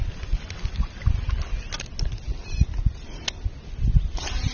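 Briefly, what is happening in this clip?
Handling noise and low wind rumble from a baitcasting rod and reel being worked during a retrieve.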